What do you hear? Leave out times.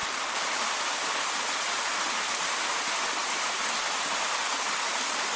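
Valley stream flowing steadily: an even rush of running water that does not change.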